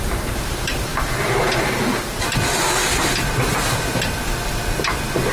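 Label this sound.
ticking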